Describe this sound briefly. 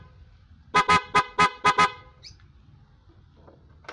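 PIAA Otostyle dual disc horns, wired through a relay, sounding very loud. They give short paired toots.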